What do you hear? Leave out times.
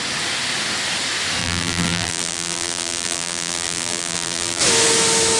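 Cyclone wind and rain.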